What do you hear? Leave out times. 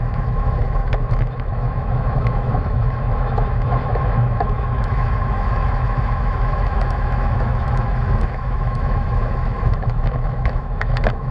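Wind buffeting a bike-mounted action camera and road rumble while riding at race speed in a pack of cyclists, with a steady hum running through it. A few sharp clicks break through.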